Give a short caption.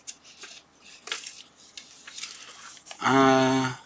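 A folded paper leaflet being handled and unfolded, with soft rustles and small clicks.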